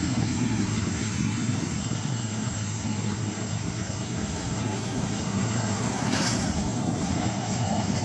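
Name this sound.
engine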